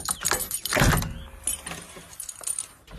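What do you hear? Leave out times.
Metallic clicks and rattling as the cab door of a JCB backhoe loader is unlatched and swung open.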